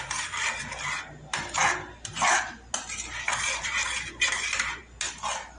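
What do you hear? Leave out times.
Metal spoon stirring a thick, creamy sauce in a stainless steel saucepan, scraping and clinking against the pan's bottom and sides, with short pauses between bouts.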